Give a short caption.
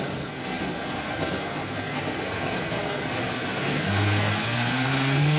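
Countertop blender running loud on a thick load of frozen strawberries, fruit and milk.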